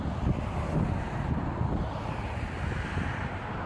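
Wind rumbling on the microphone over road traffic passing on a multi-lane road, with a vehicle going by that swells a little past the middle.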